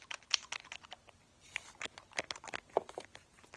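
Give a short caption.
Nail polish brush and cap pumped up and down in a small glass bottle.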